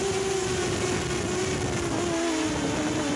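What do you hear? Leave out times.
Quadcopter's motors and propellers running with a steady, high buzzing hum, heard up close from a heavy phone slung beneath the drone, so the motors are working under load.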